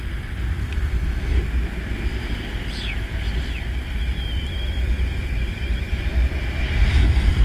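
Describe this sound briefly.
Steady wind rushing over the camera microphone during a parachute descent: a low rumble with a few small knocks and rustles.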